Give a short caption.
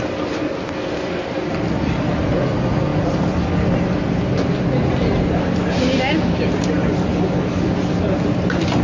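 A standing Thalys high-speed train on the platform, its equipment giving a steady hum with high whines.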